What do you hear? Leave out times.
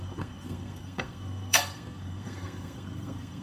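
Kitchen utensils clattering: scattered sharp knocks of metal tongs and cookware as bacon is turned in a frying pan.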